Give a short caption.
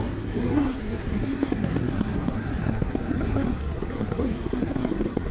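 Honda XR250 Tornado single-cylinder engine accelerating hard through the gears.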